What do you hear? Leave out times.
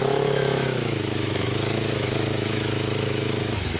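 Motorcycle engine running while riding over loose volcanic sand, its revs rising and falling repeatedly.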